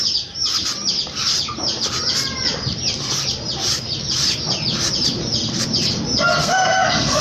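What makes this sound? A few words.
papaya shredder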